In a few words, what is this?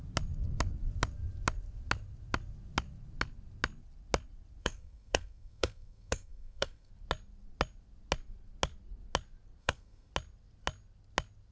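knife whittling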